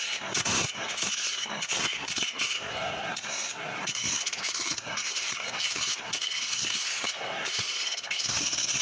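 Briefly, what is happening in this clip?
Wood lathe spinning a palm-wood blank while a hand-held flat chisel cuts into it: a loud scraping rasp that comes and goes in repeated strokes as the tool is worked along the piece.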